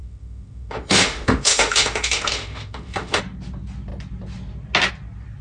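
Makeup items and their plastic containers being handled at close range: a quick run of clicks and clacks, loudest just after half a second in, thinning out over about two seconds, then one more click about four and a half seconds in.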